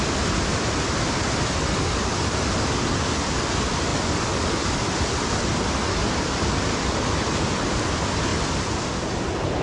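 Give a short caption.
Rushing river water, a steady loud rush.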